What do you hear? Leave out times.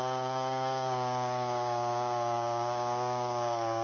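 Two-stroke chainsaw engine.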